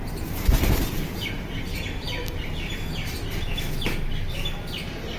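Alexandrine parakeet flapping its wings close to the microphone in one brief burst about half a second in, followed by faint small scratchy sounds.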